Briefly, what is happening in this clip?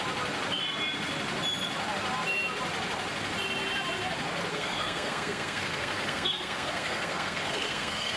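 Heavy rain pouring steadily on a town street, mixed with passing vehicle traffic and several short, high beeps.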